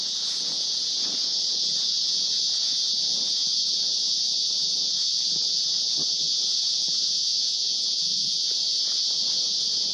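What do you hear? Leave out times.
A steady, high-pitched chorus of insects droning without a break, with footsteps on the trail underneath.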